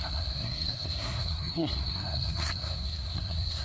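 Steady, high-pitched insect chorus, an even drone, over a low rumble with a few faint knocks. About one and a half seconds in there is one brief, loud voice sound.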